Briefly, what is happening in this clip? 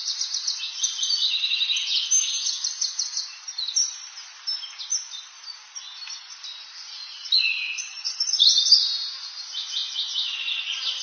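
Birds singing: phrases of high chirps and fast trills, about four of them, with quieter gaps in between.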